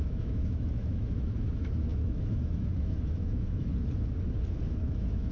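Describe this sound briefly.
Boeing 747-400 rolling out on the runway after touchdown, heard from the cockpit as a loud, steady low rumble that holds an even level throughout.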